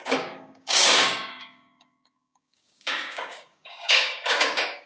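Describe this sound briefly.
Hands handling small metal bolts and washers and a metal skid grille panel during fitting.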